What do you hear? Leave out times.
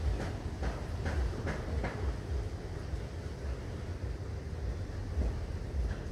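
Wind buffeting the microphone: a heavy, gusting low rumble, with irregular light clicks over it.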